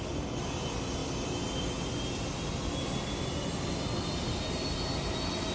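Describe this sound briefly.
Jet airliner engines running at taxi power: a loud, steady rush with high whining tones that slowly rise and fall in pitch.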